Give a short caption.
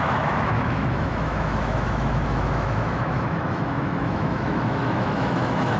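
Road traffic with heavy trucks passing: engine and tyre noise swells and fades as each vehicle goes by.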